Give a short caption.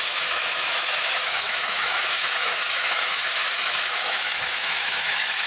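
Gas torch flame hissing steadily as it heats the painted sheet steel of a metal sculpture.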